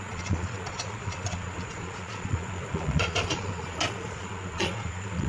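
Light ticks and a few sharp clicks as whole spices and a ceramic plate meet an aluminium pressure cooker, over a steady low hum.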